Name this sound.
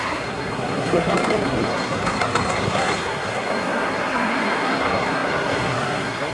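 reversing beeper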